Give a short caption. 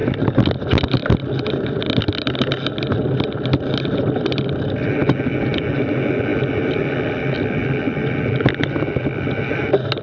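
Mountain bike riding fast over a bumpy dirt trail: a continuous rumble of knobbly tyres and wind on the bike-mounted camera's microphone, with frequent sharp rattles and knocks as the bike and mount shake over roots and ruts.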